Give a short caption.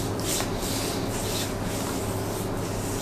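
Hands rubbing and kneading oiled skin during deep-tissue massage of the lower back.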